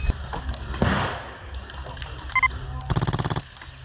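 Airsoft gun firing one short full-auto burst about three seconds in: a rapid, even rattle of shots lasting about half a second. Scattered single clicks and pops of other airsoft fire come before it.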